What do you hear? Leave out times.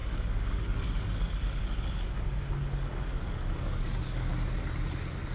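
Toyota Hilux's 2.8-litre four-cylinder diesel engine running as the pickup pushes through a flooded track.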